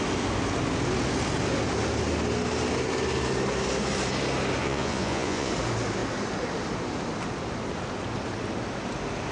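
Steady outdoor ambience of road traffic, engines humming, over a hiss of wind and sea.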